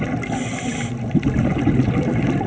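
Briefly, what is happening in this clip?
Scuba diver breathing through a regulator underwater.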